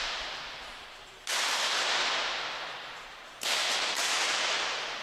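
Shots from .22 rimfire free pistols: one about one and a half seconds in, then two close together near four seconds, each sharp crack followed by a long echo ringing out in the range hall.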